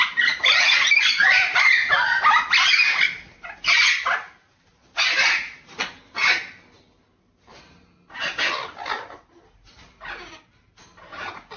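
Red-lored Amazon parrots squabbling with harsh squawks: a dense run of overlapping calls for the first four seconds or so, then shorter bursts with pauses between. It is a quick quarrel within the flock.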